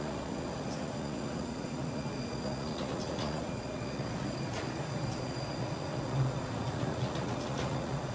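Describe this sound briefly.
Wohlenberg Quick Binder perfect-binding machine running: a steady mechanical hum with repeated sharp clicking and clatter from its moving parts.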